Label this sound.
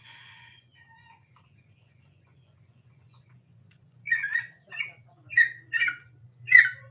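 junglefowl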